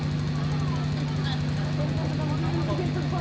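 A steady low hum from the stage sound system's live microphone and loudspeakers, with faint crowd chatter underneath.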